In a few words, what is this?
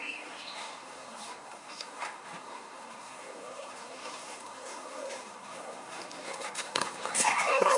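puppy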